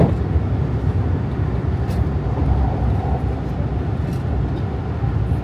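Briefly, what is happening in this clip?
Subway train running, heard from inside the car.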